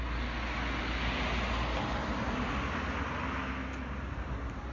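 Street traffic noise: a steady rumble and hiss of passing cars, a little louder in the first half.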